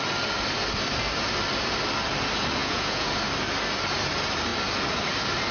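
Small WLtoys V929 toy quadcopter's motors and propellers whirring at a steady pitch in flight, a continuous whirr with a faint high whine.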